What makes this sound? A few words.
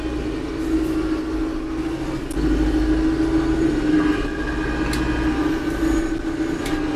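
tractor engine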